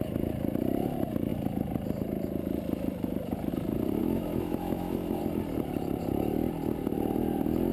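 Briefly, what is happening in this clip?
Trials motorcycle engine running close to the microphone at low, steady revs.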